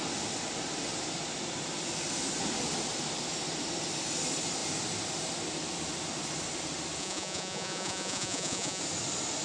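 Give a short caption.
Vertical automatic stone profiling machine running steadily as a stone slab is fed through its processing heads.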